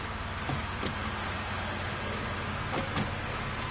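Lexus RX350's V6 idling, a steady low hum heard inside the cabin, with a few light clicks about a second in and again about three seconds in.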